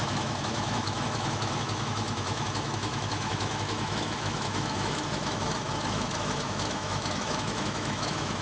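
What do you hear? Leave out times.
Ford 514-cubic-inch stroker big-block V8, a bored and stroked 460 breathing through a 3-inch exhaust with Flowmaster mufflers, running steadily at idle.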